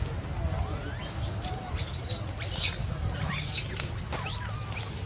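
Infant long-tailed macaque giving four high-pitched, arching squeals, one after another between about one and three and a half seconds in: an infant's distress calls for its mother.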